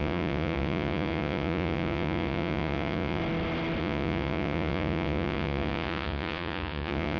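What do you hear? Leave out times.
Bixler 2 RC plane's electric pusher motor and propeller, running at steady flight throttle and heard loud through the onboard camera's microphone as a steady droning whine with wind rush.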